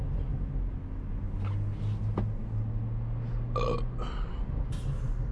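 Stage 2 BMW M340i's turbocharged 3.0-litre inline-six with a catless downpipe, heard from inside the cabin while driving: a low, steady exhaust drone that eases off a little after three and a half seconds in. A few short higher-pitched sounds come over it around three and a half to four and a half seconds in.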